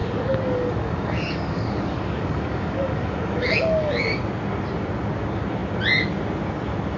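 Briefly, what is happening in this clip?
Birds calling.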